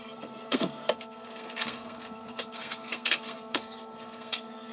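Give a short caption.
Irregular knocks, clicks and clatter of food packages, boxes and jars being handled and set down on a kitchen counter, over a steady hum.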